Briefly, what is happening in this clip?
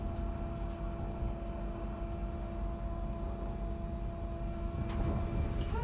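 Steady whine of the car hauler's hydraulic deck system over a low rumble.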